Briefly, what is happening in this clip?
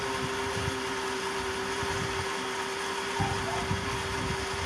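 Electric countertop blender running steadily with a constant hum, puréeing banana with the other ingredients until the banana is fully dissolved.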